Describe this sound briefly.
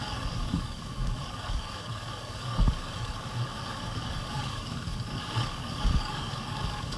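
Honda Livo 110 cc single-cylinder motorcycle engine running steadily while riding, with a few short thumps from the bike going over a broken road.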